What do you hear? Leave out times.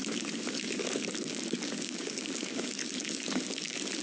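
Falling snow pattering steadily: a dense, even hiss made of many fine ticks.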